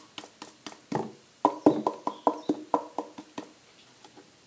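Hand soap being emptied from an upturned plastic bottle with its pump top off: a quick run of clicks and glugs, about five a second, that stops about three and a half seconds in.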